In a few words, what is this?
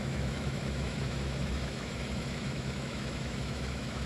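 engine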